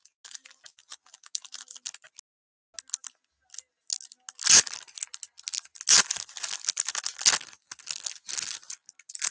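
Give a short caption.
Hands crinkling a foil trading-card pack wrapper and tearing it open: a run of short, scratchy crackles.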